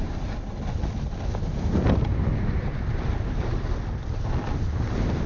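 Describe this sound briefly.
Wind buffeting a helmet-mounted action camera's microphone during a fast run down a groomed ski piste.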